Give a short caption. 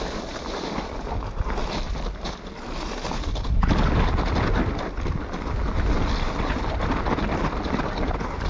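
Mountain bike descending a rough, wet trail, heard through an action camera's microphone: loud wind rush buffeting the mic, mixed with tyre noise and rattling over the bumpy ground.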